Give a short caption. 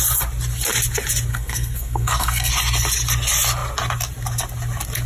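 Paper sticker sheets rustling as they are handled.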